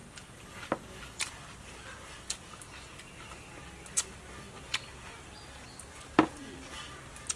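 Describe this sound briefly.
Scattered sharp clicks and taps from hands picking apart deep-fried snakehead fish and handling small glass bowls of dipping sauce, about ten in all.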